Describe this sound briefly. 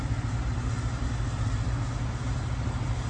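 Steady low rumble of outdoor background noise with a faint hiss above it, unchanging throughout.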